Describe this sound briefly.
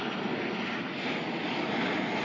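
Jet airliner's engines running as it passes low over the runway: a steady, loud rushing noise.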